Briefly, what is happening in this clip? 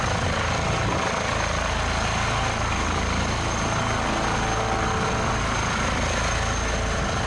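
Airbus H160 helicopter with its twin Safran Arrano turboshaft engines and Fenestron ducted tail rotor, hovering low and lifting away: loud, steady rotor and turbine noise with a thin, steady high whine on top.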